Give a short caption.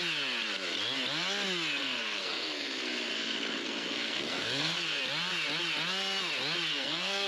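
Stihl MS 391 two-stroke chainsaw delimbing hardwood.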